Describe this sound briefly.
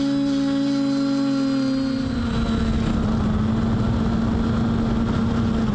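TBS Discovery quadcopter's brushless motors and propellers, heard from its own onboard camera.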